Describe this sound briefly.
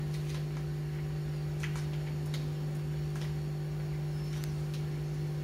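A steady low electrical hum, with a few faint clicks and crinkles from a plastic packet of ghee being squeezed into a steel pan.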